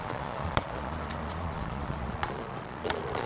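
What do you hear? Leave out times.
A basketball bouncing on an outdoor hard court.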